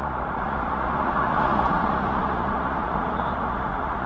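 Steady road and tyre noise of a car driving through a road tunnel, heard from inside the car, swelling a little about two seconds in.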